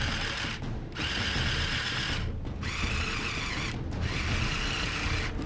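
Small electric motors in a brick-built RC tank chassis whining as they turn worm gears, driven from the remote in four bursts of about a second each with short pauses between.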